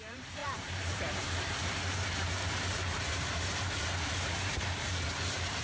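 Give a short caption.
AstraSteam Chemik steam jet cleaner blasting a jet of steam and chemical into a carpeted car floor mat.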